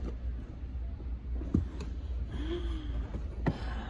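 Background noise of a busy warehouse store: a steady low hum with a few sharp clicks and knocks.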